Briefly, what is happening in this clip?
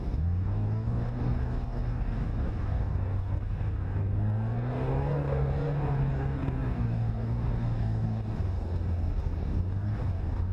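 Car engine being driven hard on a snowy track, its pitch climbing and dropping several times with throttle and gear changes, over steady road and wind noise.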